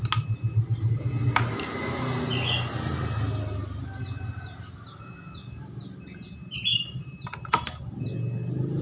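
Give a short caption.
Metal clicks and knocks as a small engine's cylinder head and pliers are handled on a wooden block.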